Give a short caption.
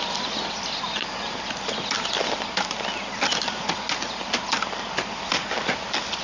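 Hand hoes chopping into soil and weeds.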